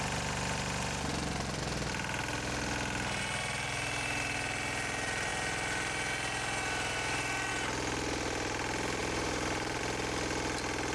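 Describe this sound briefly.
Yağmur YET-510 walk-behind rotary tiller running steadily as its tines churn through garden soil.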